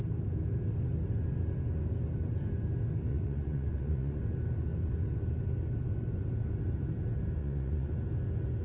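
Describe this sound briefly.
Boeing 737-800 cabin noise at a window seat beside the CFM56-7B engine as the jet climbs out after takeoff: a loud, steady low rumble with a faint steady whine above it.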